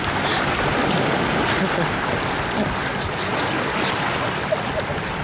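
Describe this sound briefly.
Lake water lapping and splashing, a steady wash of noise with small scattered splashes.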